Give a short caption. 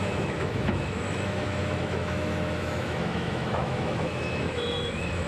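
Liebherr R976 crawler excavator's diesel engine running steadily under hydraulic load as it dumps a bucket of spoil into a dump truck and swings back, with a thin high hydraulic whine over the engine note.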